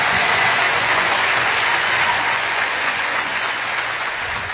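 Audience applause fading out steadily.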